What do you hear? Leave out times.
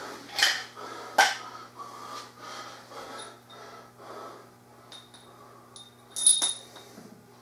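Scattered clicks, knocks and small clinks of parts being handled while an electric pressure washer is assembled, over a steady low hum.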